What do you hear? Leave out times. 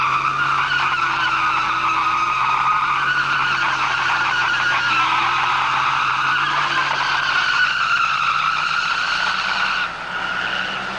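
Chrysler Newport's V8 revving hard through a long burnout, the rear tyres squealing steadily.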